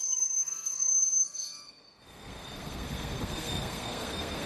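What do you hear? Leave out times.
Heritage railway carriages rolling past with a rumble and thin, steady wheel squeal.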